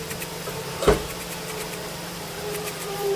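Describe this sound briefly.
Graphite pencil scratching across sketchbook paper in quick short strokes, with two sharper knocks.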